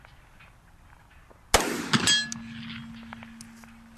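A single 10mm pistol shot, followed about half a second later by the clang of the bullet striking a steel target about 100 yards downrange, which rings on for a couple of seconds. The clang marks a hit.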